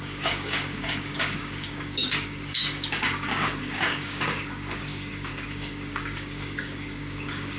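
Cutlery clicking and clinking on plates at a meal: a scatter of light taps in the first half, the two sharpest about two seconds in, over a steady low hum.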